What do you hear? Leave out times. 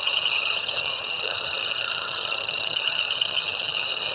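Dense frog chorus of spring peepers and Cajun chorus frogs calling without pause.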